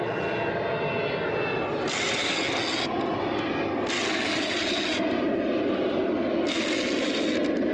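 Faulty fishing reel grinding in three bursts of about a second each as the line is cranked in against a hooked fish, over a steady low drone.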